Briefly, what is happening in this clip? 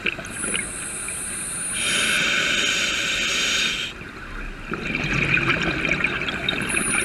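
Scuba diver breathing underwater through a regulator, in about three slow breath cycles.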